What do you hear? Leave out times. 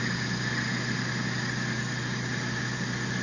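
Metal lathe running with its spindle speed just turned up, giving a steady hum while a tool is fed into the spinning metal workpiece.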